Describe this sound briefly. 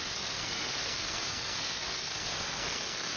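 Battered chicken pieces deep-frying in a pot of hot oil, a steady sizzle.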